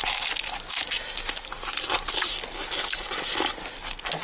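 Someone eating sweet and sour pork ribs, with irregular crunching and crackling as the meat and cartilage are bitten and chewed.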